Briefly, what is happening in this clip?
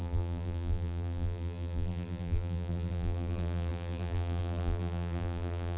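Automatic car wash machinery heard from inside the car: a steady low rumble.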